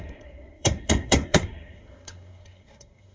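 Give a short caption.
A hammer tapping the original metal cap onto a 1971 VW Beetle's front wheel hub to seat it: a quick run of about six ringing metal strikes, a short pause.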